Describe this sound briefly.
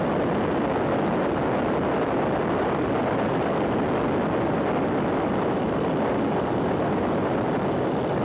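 Steady, loud rush of wind buffeting a handlebar-mounted camera on a BMW R1150R motorcycle cruising at constant speed, with the bike's boxer-twin engine running beneath it.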